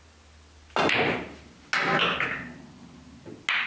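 Pool shot: a sharp clack about a second in as the cue strikes the cue ball and it hits the object ball, then more ringing clacks of pool balls colliding with each other and the rails, another loud one near the end.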